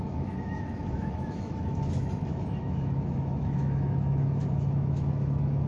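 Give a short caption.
A NABI 45C-LFW city bus running, heard from on board.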